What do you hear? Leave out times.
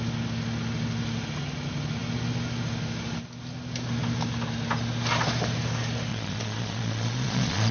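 Jeep Wrangler engine running low and steady as the Jeep crawls over snowy rock ledges.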